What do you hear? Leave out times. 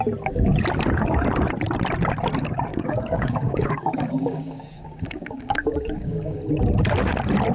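Scuba regulator exhaust underwater.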